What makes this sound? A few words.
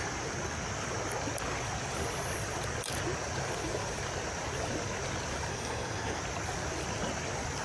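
creek water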